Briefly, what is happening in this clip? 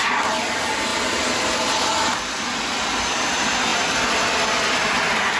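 Eureka Forbes Sure from Forbes 700-watt compact canister vacuum cleaner running with its floor tool on extension tubes, vacuuming a tiled floor.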